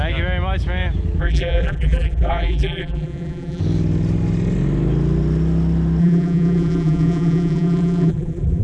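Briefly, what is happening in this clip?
Polaris RZR Turbo side-by-side engine running at low speed, its pitch rising and falling with the throttle.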